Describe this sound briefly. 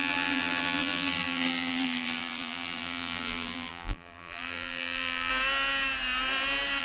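Snowmobile engines at wide-open throttle on drag-race runs.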